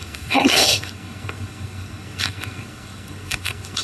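A short, breathy vocal burst from a person about half a second in, followed by a few faint clicks.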